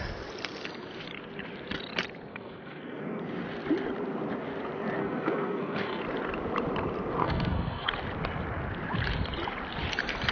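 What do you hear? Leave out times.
Fast river water rushing and sloshing against shore rocks, with irregular splashes and knocks as a large Arctic char is handled in a landing net in the shallows.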